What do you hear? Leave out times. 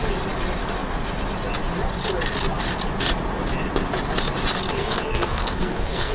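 Scissors snipping through a sheet of fibrous HVAC air-filter material, a run of short irregular snips as the piece is trimmed to shape.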